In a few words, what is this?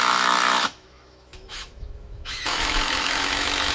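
impact driver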